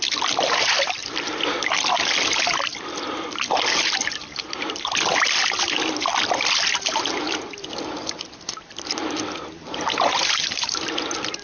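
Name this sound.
pouring water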